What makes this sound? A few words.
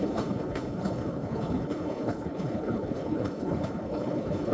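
steam train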